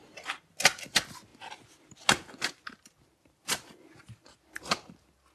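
Steel spade digging into loose soil to deepen a planting hole: a run of sharp, uneven crunches as the blade cuts in and lifts, about nine strokes, some in quick pairs.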